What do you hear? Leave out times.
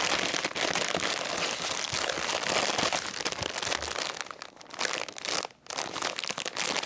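Packaging being handled by hand: a plastic-wrapped pack of paper coffee filters and plastic bubble wrap crinkling, and cardboard sliding and rubbing. It goes on nearly the whole time, with a few short pauses.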